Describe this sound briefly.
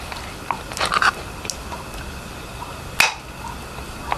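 Scattered sharp clicks and knocks as the wooden burner stand and its parts are handled and fitted, ending in a quick run of clicks.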